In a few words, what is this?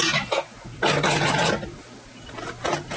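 sewing machine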